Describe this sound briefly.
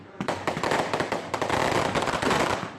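A fireworks barrage: a dense, nearly unbroken stream of sharp bangs and crackling reports in rapid succession.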